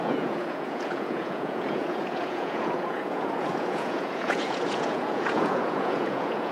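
Steady wash of open water, with a few faint short clicks.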